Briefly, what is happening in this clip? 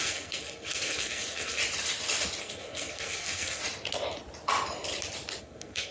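Plastic 1x3x3 puzzle cube (floppy cube) being turned by hand: faint, irregular clicks and clacks as its layers are flipped.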